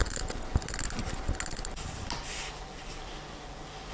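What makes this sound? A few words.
watch movement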